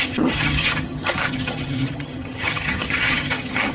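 Scissors cutting through pattern paper: a series of short, irregularly spaced snips, with a faint steady hum underneath.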